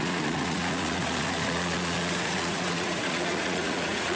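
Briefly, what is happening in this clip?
Kubota DC-70 rice combine harvester's diesel engine running steadily under load while it cuts and threshes, with an even low hum.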